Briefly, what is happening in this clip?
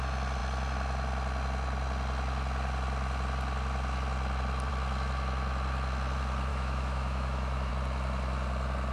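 Case MX110 tractor's six-cylinder diesel engine running steadily while pulling a slurry umbilical hose across a field.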